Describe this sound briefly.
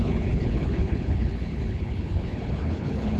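Florida East Coast freight train's hopper cars rolling steadily past close by, steel wheels running on the rails with a continuous loud rumble of the passing cars.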